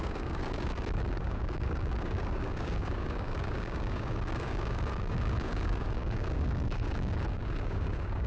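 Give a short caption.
Motorcycle on the move.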